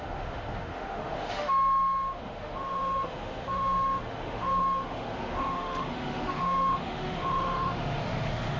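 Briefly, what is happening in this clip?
Heavy diesel tow truck running.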